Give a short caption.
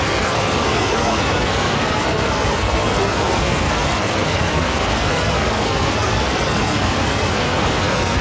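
Waterfall and shallow rocky creek water rushing: a steady, even hiss of falling water with no change in level.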